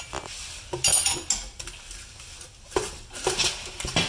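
Metal tools clinking and knocking on the hub bearing's mounting bolts: a cluster of sharp clinks about a second in, then single knocks near three and four seconds.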